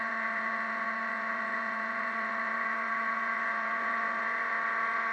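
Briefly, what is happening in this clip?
Radio-controlled boat's motor running at a steady speed, a constant whine that holds one pitch.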